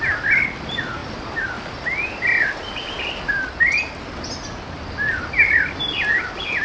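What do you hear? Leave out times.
Small birds chirping: many short, quick chirps in irregular runs over a steady faint hiss.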